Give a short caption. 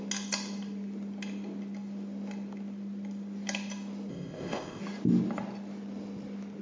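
Small clicks and clatter of a plastic door-station housing being handled and unscrewed with its special key.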